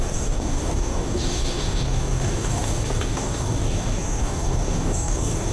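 Forest ambience dominated by a steady, high, unbroken insect drone. Under it runs a low rumble, with scattered soft clicks and a few brief high chirps.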